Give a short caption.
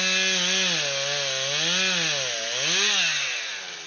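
Stihl two-stroke chainsaw running at high revs while cutting into a log.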